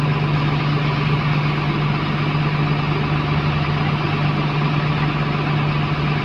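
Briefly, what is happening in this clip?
Heavy diesel engines of a JCB excavator and a tipper truck running while the excavator loads soil.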